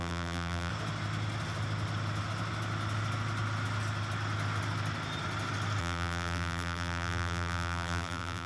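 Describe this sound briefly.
Small walk-behind road roller's engine running steadily.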